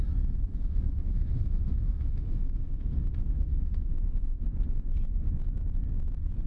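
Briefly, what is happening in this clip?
Steady low road and engine rumble inside a moving van, with an irregular crackle of buffeting on the microphone.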